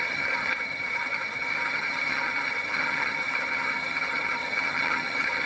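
Metal lathe running steadily in low gear at 270 RPM while its tool takes a light final facing cut on a large cast housing: an even machine noise with a constant high whine.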